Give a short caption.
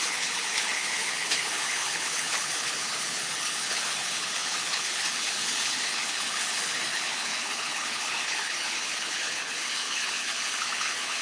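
Model railway train running on the layout: a steady rolling rattle of small wheels on the track and the whir of the locomotive's electric motor.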